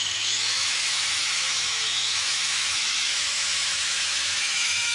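Angle grinder with a thin cutting disc running at full speed and cutting into a sheet-steel box: a steady, loud hiss, with faint ringing tones joining in the second half as the disc bites the steel.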